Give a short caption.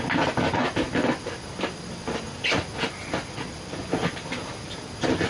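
Duct tape being cut and peeled off a package.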